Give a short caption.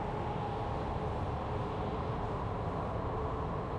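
Kyoto subway train running: a steady rumble and rush of rail noise.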